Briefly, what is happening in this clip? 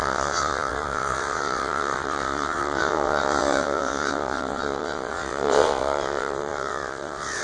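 A large flock of crows cawing as they fly over, many calls overlapping into a continuous chorus.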